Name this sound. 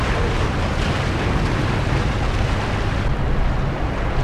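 wind and surf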